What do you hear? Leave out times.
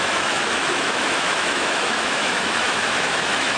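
A rocky stream rushing over boulders in small cascades into a pool, a steady rush of water.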